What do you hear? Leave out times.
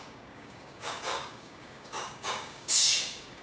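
A woman exhales sharply with each punch of a jab-cross combination while shadowboxing.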